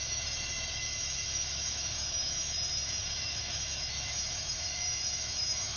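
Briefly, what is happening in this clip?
Jet airliner's turbofan engines running at low taxi power.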